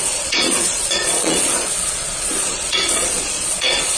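Chopped vegetables sizzling steadily as they sauté in oil in an aluminium pot, while a steel ladle stirs them, scraping and knocking against the pot about six times.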